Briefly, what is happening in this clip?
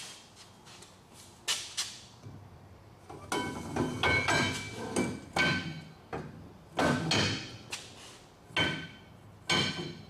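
Steel axle shaft, C-clip and differential parts clanking together as the axle is pushed in and the C-clip fitted into the side gear.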